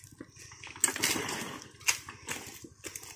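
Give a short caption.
Scattered knocks, clicks and scrapes as a pump's ribbed suction hose is handled and fitted onto a borehole pipe, over a low steady rumble.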